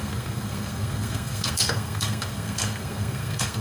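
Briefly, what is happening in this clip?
Scattered light metal clicks and clinks of a 5 mm Allen key working the clutch slave cylinder bolts loose, over a steady low hum.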